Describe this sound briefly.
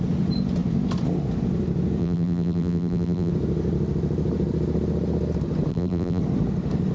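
Sport motorcycle engines running at low speed as the bikes ride off.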